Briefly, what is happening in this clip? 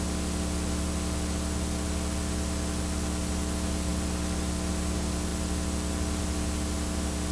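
Steady electrical mains hum with faint hiss, unchanging throughout, and no arena sound. The audio track has dropped out, leaving only the hum of the recording chain.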